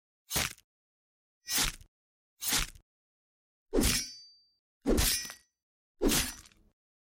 Sound effects > Objects / House appliances
MCU corvus glaive inspired sword stab sound FINAL 07162025
customs sounds of sword stabs inspired by avengers infinity war for when corvus glaive uses his double edge pole arm to kill and stab his opponents.